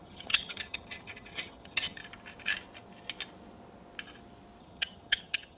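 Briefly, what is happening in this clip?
Two metal belt buckles handled in gloved hands: irregular light clicks and clinks as the buckles touch and are turned over.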